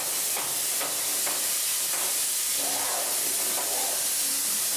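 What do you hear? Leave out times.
Compressed air hissing steadily from a reverse skipper ball, a duct-cleaning agitation tool whipping about inside a heating duct.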